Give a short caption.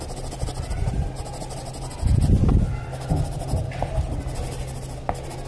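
Coloured pencil scratching across paper as an area is shaded in, with occasional low thumps of the hands or pencil against the table.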